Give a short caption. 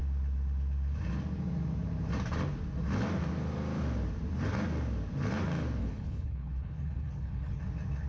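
Dodge Dakota R/T's 410-cubic-inch stroker V8 running after a cold start, idling with a steady pulsing beat.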